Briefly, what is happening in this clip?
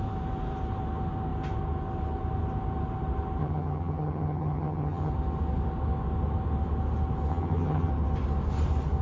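Small route bus driving along, heard from inside the cabin.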